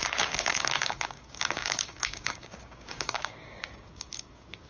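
Foil Pokémon booster pack wrapper being torn open and handled: a dense crackling, crinkling tear in the first second or so, then sparser scattered crinkles.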